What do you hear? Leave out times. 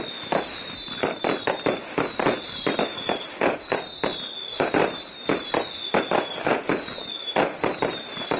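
Fireworks display.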